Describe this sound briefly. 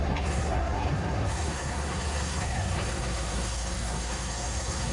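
A CN freight train's diesel locomotives running low and heavy across a steel girder bridge.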